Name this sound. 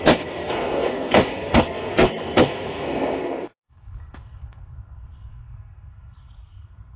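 gunshot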